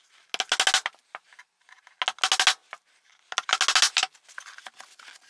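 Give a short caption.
Claw hammer driving nails into plywood.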